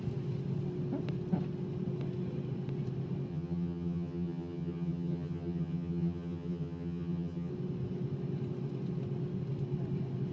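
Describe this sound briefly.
Airliner cabin noise on the ground: a steady drone of the jet engines at low thrust and the cabin air.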